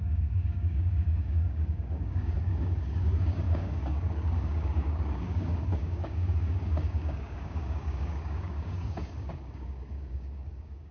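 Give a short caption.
Shikoku Tosa 'Toki no Yoake no Monogatari' tourist train of KiHa 185-series diesel railcars approaching and passing a level crossing.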